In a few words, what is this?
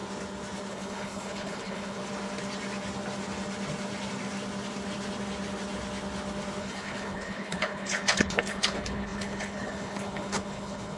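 hum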